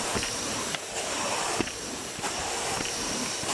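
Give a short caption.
Cylinder vacuum cleaner running steadily while its floor head is pushed back and forth over the floor.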